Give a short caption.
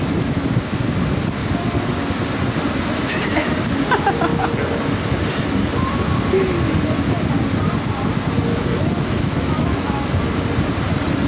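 A steady low mechanical rumble with a few steady tones through it, and voices talking in the background.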